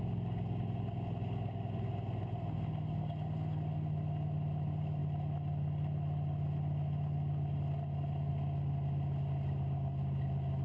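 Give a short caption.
Wissota Street Stock race car's V8 engine heard from inside the cockpit, running hard at a steady pitch down the straightaway.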